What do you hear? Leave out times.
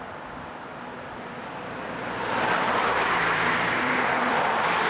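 Cars passing on a road.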